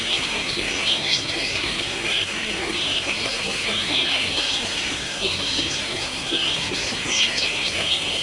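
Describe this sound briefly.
Many small birds chirping at once, a dense, steady chorus of short high chirps overlapping one another.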